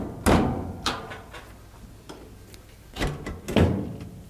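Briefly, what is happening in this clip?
Oven top panel being lowered and settled onto the cooker body.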